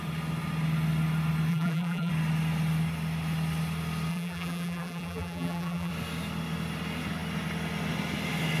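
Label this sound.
combine harvester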